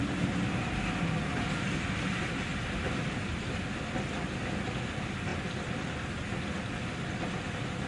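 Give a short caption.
Steady rain falling.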